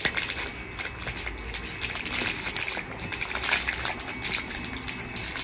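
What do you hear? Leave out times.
Plastic wrapper of a pack of sandwich crackers crinkling as it is twisted and pulled open by hand, with quick irregular crackles throughout.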